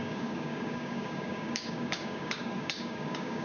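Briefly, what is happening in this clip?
Hand hammer striking red-hot steel on an anvil, scattered blows, over a continuous steady rushing noise with a faint hum.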